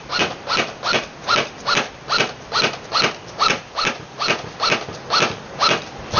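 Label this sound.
airsoft gun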